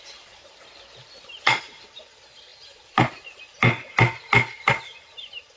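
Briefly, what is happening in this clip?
A mallet striking a steel chisel that is cutting into a tree stump to hollow it out: sharp knocks in quick runs of two to five, with short pauses between, some strikes leaving a brief ring.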